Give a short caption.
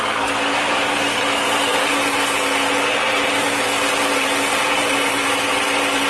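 Tap water running steadily onto a pot of wet silica-sand potting mix and splashing into a plastic tub, rinsing the medium. A steady hum sits beneath the splashing.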